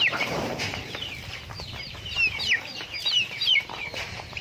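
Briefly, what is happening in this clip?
Chickens, young birds among them, peeping and clucking as they peck at feed.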